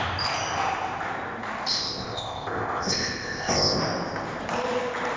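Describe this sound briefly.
Table tennis ball being struck by rubber-faced paddles and bouncing on the table during a rally, a series of sharp clicks, with short high squeaks from the players' shoes on the sports-hall floor.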